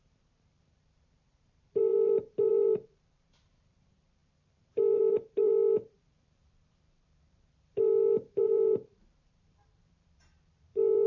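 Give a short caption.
British telephone ringing tone heard through a phone's speaker.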